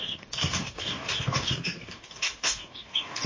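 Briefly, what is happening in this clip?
Ducklings peeping: many short, high cheeps in quick runs, with light clicks and tapping as they peck at the feed and water dishes.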